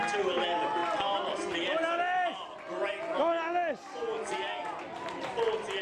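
Raised voices shouting and calling, with two loud drawn-out shouts about two and three and a half seconds in.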